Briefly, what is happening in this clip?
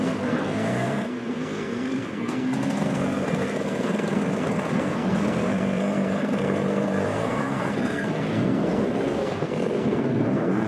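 Several classic two-stroke motocross bikes racing, their engines revving up and down and overlapping as they ride through the corners.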